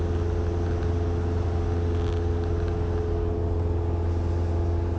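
Cessna 172K's piston engine and propeller running steadily at cruise, on a test flight of its newly installed engine, heard from inside the cabin as an even, unbroken drone.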